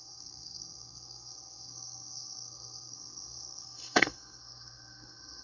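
Steady chorus of crickets trilling. About four seconds in comes one short, sharp, loud knock.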